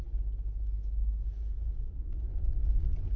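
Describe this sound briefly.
Low, steady rumble of a vehicle driving slowly over a rough, rocky dirt road, heard from inside the cab, with scattered small clicks and knocks.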